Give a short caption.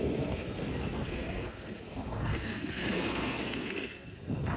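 Snowboard and ski edges scraping and sliding over packed snow on a ski run, mixed with wind rushing over the microphone.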